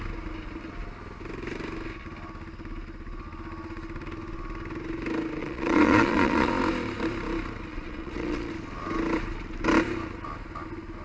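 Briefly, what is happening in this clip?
ATV engine running steadily while riding a dirt trail, with several short, louder bursts of clatter and noise.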